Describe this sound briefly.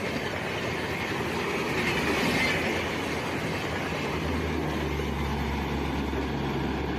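LHB passenger coaches of an express train running past at speed: a steady rush of wheels on rail.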